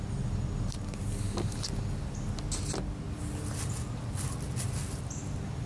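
Wax crayon scratching on coloring-book paper, with three sharp clicks about a second apart, the loudest about two and a half seconds in, over a steady low rumble.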